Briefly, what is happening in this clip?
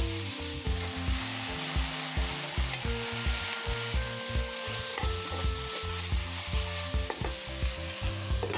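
Diced peppers, onion and garlic sizzling as they fry in olive oil in a frying pan, stirred with a wooden spoon that clicks and scrapes against the pan.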